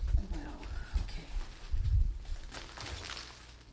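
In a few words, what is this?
paper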